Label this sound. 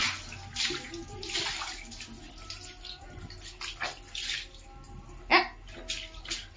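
water splashing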